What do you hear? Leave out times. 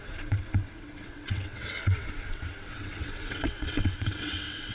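Irregular knocks and rattles of a dirt bike being handled and rolled over rough dirt ground, under a faint steady hum.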